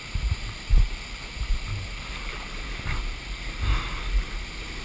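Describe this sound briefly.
Steady rush of a waterfall pouring into its plunge pool, heard close up at the water's surface. Irregular dull low thumps and knocks come through it.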